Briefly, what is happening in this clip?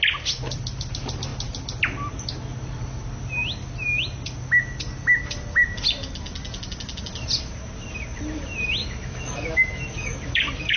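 Several birds chirping and calling: short runs of five or six quick, bright notes that come back several times, with single short upswept whistles in between.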